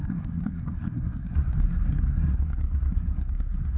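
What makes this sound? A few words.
aircraft engine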